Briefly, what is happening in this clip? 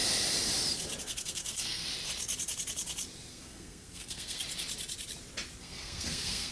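Scrubbing of a dirty steel BGA reballing stencil during cleaning, heard as several spells of quick back-and-forth rubbing strokes with short pauses between.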